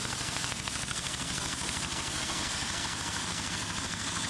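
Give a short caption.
A tipping trailer's donkey engine running steadily and noisily, driving the hydraulic pump that pushes oil into the ram to tip the body, with a steady hiss of grain pouring out of the raised trailer.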